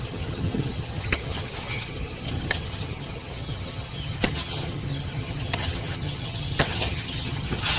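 Rustling of undergrowth and the sharp snaps of garlic mustard stems being picked by hand. A snap comes every second or two, with a quick run of several near the end, over a low rumble.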